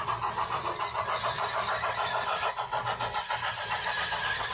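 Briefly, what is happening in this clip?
G-scale model steam train with freight cars and a caboose running past on a curved trestle. It makes a rapid, even rhythmic clatter that swells and eases as the cars go by.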